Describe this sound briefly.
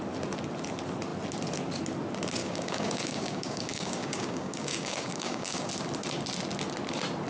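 Packaging being crinkled and handled.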